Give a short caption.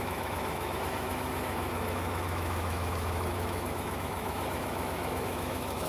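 Farm tractor engine running steadily with a low drone, heard from the driver's seat.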